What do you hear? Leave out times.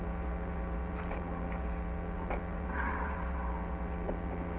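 Steady electrical mains hum on the recording, with a few faint clicks and a brief rustle as Bible pages are handled.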